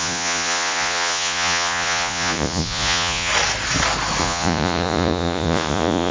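Wind rushing over the microphone on a fast ski descent, with the skis scraping over the snow.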